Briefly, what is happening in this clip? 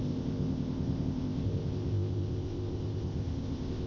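Cessna 414's twin propellers and six-cylinder Continental engines in cruise, a steady drone heard in the cabin.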